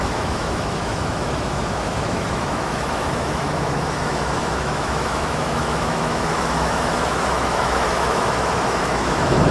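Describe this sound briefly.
Heavy city rainstorm.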